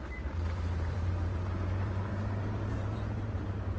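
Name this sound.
bulldozer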